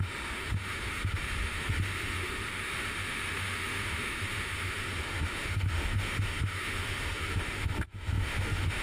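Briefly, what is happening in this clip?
Skeleton sled sliding fast down an ice bob run, heard from a camera mounted on the sled: a loud, steady rushing scrape of the steel runners on ice, with frequent knocks and jolts as the sled rides the track.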